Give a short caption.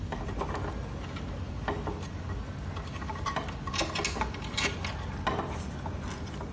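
Irregular small clicks and light rattles of wires and metal parts being handled as the rear motor's cable is threaded through a scooter's frame.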